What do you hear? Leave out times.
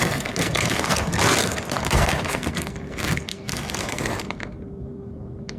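Plastic bag of mixed vegetables crinkling and rustling as the pieces are shaken out into a pie crust.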